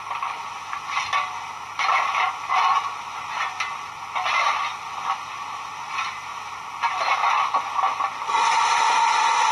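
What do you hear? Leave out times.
Sound decoder in a Bachmann City of Truro model locomotive playing standing steam-engine sounds through a small tender speaker, tinny like a radio.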